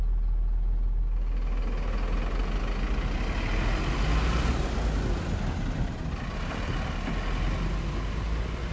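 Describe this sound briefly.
Mercedes-Benz Atego 1218's four-cylinder diesel engine idling steadily, heard first from inside the cab.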